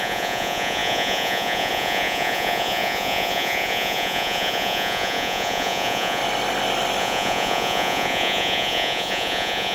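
Electric compressor nebulizer running steadily, pushing medicated mist through a tube to a mask held over a puppy's muzzle to loosen its phlegm.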